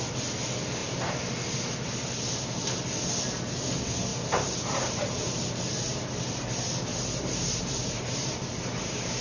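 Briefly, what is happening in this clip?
Whiteboard eraser wiping across a whiteboard in many quick strokes, a steady scratchy hiss.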